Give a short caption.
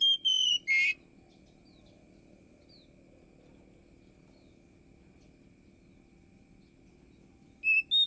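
Oriental magpie-robin singing.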